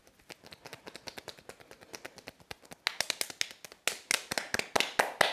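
Hands striking a calf muscle in rapid percussion massage strokes (tapotement), a quick run of light slaps, several a second. The strokes grow louder from about two and a half seconds in.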